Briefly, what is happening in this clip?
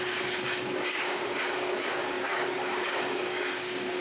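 K9 heavy-duty dog dryer running: a steady rush of air from the hose nozzle over a constant motor hum.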